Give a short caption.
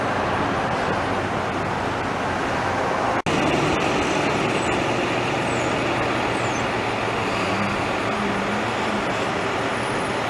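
Road traffic: vehicle engines running and passing.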